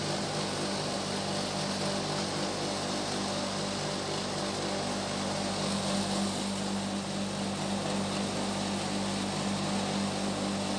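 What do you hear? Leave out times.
Electric-motor-driven grain mill running steadily, a loud, even machine hum under a dense whirring hiss.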